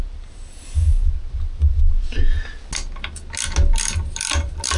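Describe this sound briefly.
Metal tools and bolts clicking and clinking inside an open tractor gearbox housing while the rear end is bolted back together.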